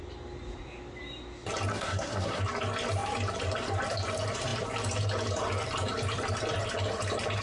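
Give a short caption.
Kitchen tap running into a stainless steel sink while dishes and utensils are rinsed under it, with scattered clinks and knocks of the items.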